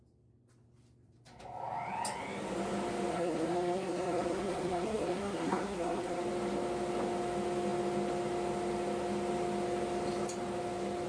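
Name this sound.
bandsaw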